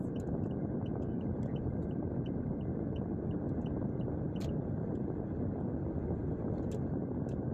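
Steady road and engine noise inside a moving car's cabin. A faint regular high ticking, about three a second, runs through the first half, and there are two sharp clicks.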